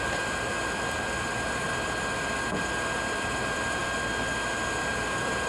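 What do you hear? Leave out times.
Electric air blower feeding a backyard forge, running steadily with a constant whirring hiss and a fixed whine. A few sharp metallic clicks stand out.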